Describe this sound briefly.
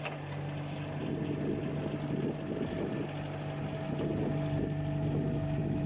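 Lombardini diesel engine of a Palfinger Crayler truck-mounted forklift running as the machine drives and manoeuvres, its engine speed shifting up and down a few times.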